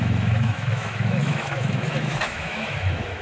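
Jawa 42 motorcycle engine running at low revs, the note swelling and easing unevenly as the bike is ridden slowly over loose stone paving. There is one sharp click about two-thirds of the way through.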